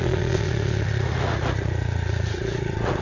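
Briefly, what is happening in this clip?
A 50cc moped's single-cylinder engine running at low speed.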